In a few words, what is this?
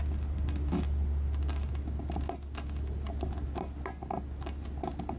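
balloon handling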